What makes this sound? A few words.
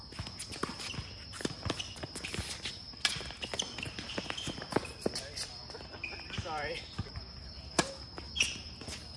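tennis ball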